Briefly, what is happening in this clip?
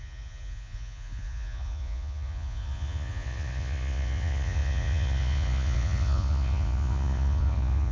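Nissan Qashqai 2.0 dCi 4x4's four-cylinder turbodiesel engine pulling through deep snow, with the tyres churning and spraying snow.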